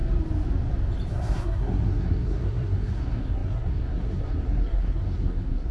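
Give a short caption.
Chao Phraya express boat's engine running steadily with a deep rumble, over water rushing past the hull.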